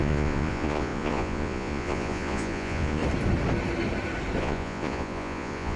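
Intercity passenger coaches rolling past on the rails, with a steady rumble from the wheels and a few sharp clacks over the rail joints.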